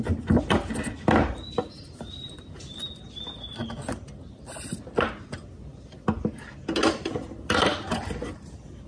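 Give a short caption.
Irregular clicks, knocks and rattles of rusty metal parts, wires and a screwdriver as an old paper laminator is taken apart by hand.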